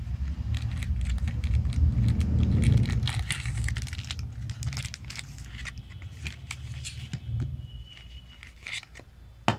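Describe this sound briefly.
Phone retail box and its packaging being handled and unpacked: rustling and scraping of cardboard and plastic.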